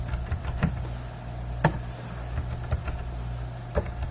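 Scattered, irregular clicks of computer keyboard keys being typed, over a steady low hum.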